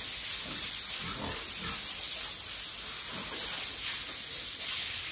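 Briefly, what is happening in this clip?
A pig grunting softly while it eats at its trough, over a steady high hiss.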